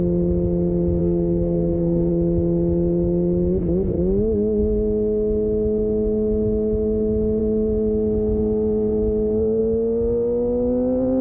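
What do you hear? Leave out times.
2022 Kawasaki ZX-25R's 249 cc inline-four running through a DX Generation Pro Race exhaust with the dB killer out, heard from on the bike while riding.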